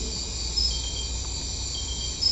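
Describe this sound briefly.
Chorus of crickets and other insects: a steady high trill of several overlapping callers.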